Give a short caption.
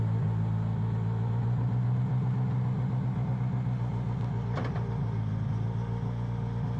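Skoda Fabia R5 rally car's turbocharged 1.6-litre four-cylinder engine idling steadily.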